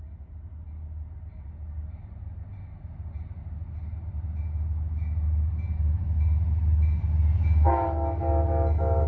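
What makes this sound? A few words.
train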